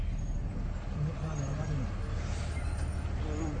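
Diesel truck engine running with a steady low rumble, with faint voices over it.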